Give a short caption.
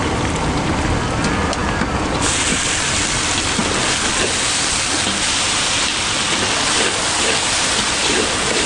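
Hot oil and paste sizzling in a large wok, stirred with a metal spatula.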